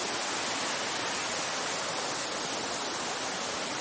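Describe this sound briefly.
Mountain stream rushing over boulders and small cascades into a pool, a steady even rush of water.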